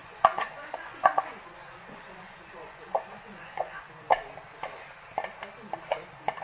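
Chopped onion, garlic and chilli sizzling in hot oil in a frying pan, with a steady hiss under irregular knocks and scrapes of a wooden spoon as the food is tipped in and stirred.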